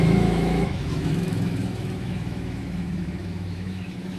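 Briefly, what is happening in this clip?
Steel ladle clinking against a large steel pot, with broth poured from it into clay bowls.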